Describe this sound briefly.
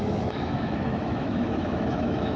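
Peterbilt 520 McNeilus ZR garbage truck pulling away.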